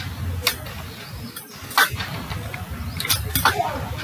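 A few faint, scattered clicks of computer keyboard keys against near silence, the loudest about two seconds in and a quick pair near the end.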